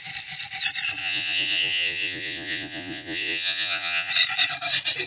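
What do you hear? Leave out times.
Steel knife edge scraping back and forth over the unglazed ceramic foot ring on the bottom of a coffee mug, a continuous rasping that swells and fades with each stroke. The ceramic is grinding steel off the edge and sharpening it.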